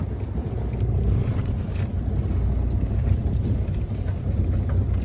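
Steady low rumble of wind buffeting the microphone on an open boat deck, with a few faint clicks.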